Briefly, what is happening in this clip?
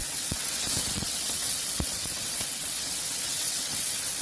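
Sliced marinated beef and garlic sizzling in hot oil in a pan, stirred with a wooden spatula. A steady sizzle runs throughout.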